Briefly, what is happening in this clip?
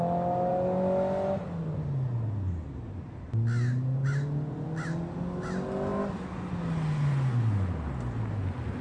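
1999 Mitsubishi Mirage's 1.5-litre four-cylinder engine (4G15) running through an N1 stainless muffler with a 4-inch tip.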